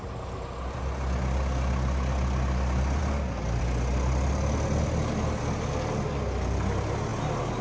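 Truck engine running, getting louder about a second in and holding a steady drone with a brief dip around the middle, with a faint high whine above it.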